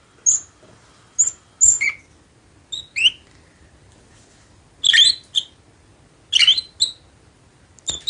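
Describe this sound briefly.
Bourke's parakeet calling.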